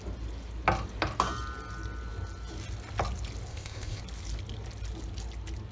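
A wooden spoon stirring thick, moist stewed cabbage in a stainless steel pot, with a few knocks against the metal. One knock, about one and a half seconds in, leaves the metal ringing for about a second and a half.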